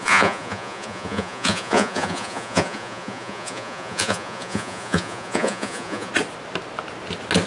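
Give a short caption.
Irregular sharp clicks, taps and snaps of a pry tool and fingers working on a laptop display panel and its hinges, with a few louder snaps scattered through. Short stretches of scraping run between the clicks.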